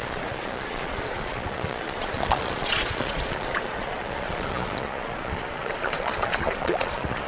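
Shallow river water rushing steadily, with a hooked rainbow trout splashing and thrashing at the surface in several quick bursts near the end.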